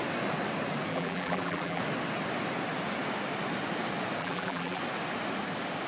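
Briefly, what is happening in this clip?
Ocean surf breaking and washing onto a beach: a steady, even rush of waves.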